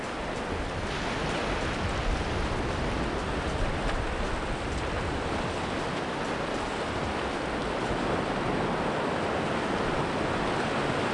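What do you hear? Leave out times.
Surf breaking and washing up the beach, a steady hiss of waves, with gusts of wind rumbling on the microphone now and then.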